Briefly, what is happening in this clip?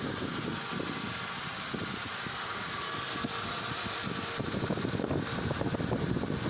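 Mercedes-Benz M111 2.2-litre four-cylinder petrol engine idling steadily, heard close up in the engine bay.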